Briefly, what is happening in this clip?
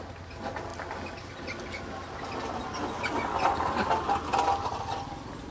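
A person chewing a mouthful of boiled chicken and raw vegetables close to the microphone.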